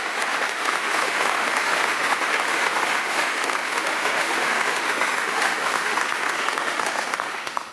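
A group of people applauding, with steady clapping that fades out quickly near the end.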